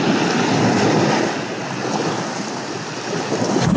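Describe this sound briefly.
Small waves breaking and washing up a sandy shore.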